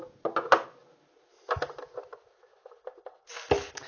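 Screwdriver undoing the screws on the underside of a computer case: scattered small clicks and scrapes, with short quiet gaps between.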